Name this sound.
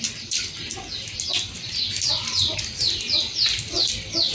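animal call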